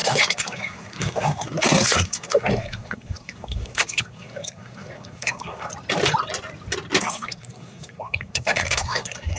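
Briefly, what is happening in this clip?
Water splashing and trickling in irregular bursts, with a few louder splashes among quieter dripping.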